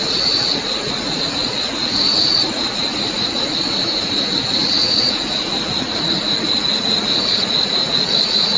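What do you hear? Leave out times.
Crickets chirping in a continuous chorus: a steady, very high-pitched trill over a lower, rapidly pulsing chirp.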